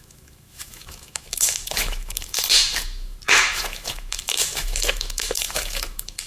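Thick, glossy white slime (MOMO Slimes' Lychee Chew) being stretched, folded and squeezed by hand, giving off a run of crackles and several sharp pops starting about half a second in. It is described as really poppy, a stiff, heavily activated slime.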